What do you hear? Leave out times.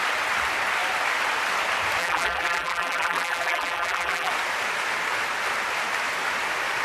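Concert-hall audience applauding.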